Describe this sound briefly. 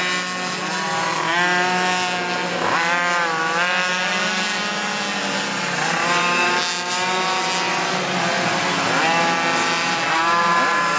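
Several liquid-cooled Chinese minimoto pocket bikes racing, their small two-stroke engines running at high revs. Their overlapping notes keep climbing and dropping in pitch as the bikes accelerate, slow and pass.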